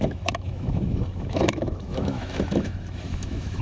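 Steady low wind rumble on the microphone over a small kayak on choppy water, with a few sharp clicks and knocks about half a second in as a plastic fish-measuring board and the fish are handled.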